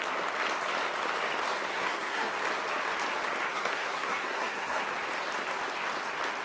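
A large seated audience applauding steadily, a dense, even clapping.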